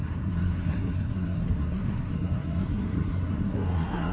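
Steady low rumble of road and engine noise inside a moving van's cabin. Near the end a held pitched tone comes in over it, rising slightly and then steady.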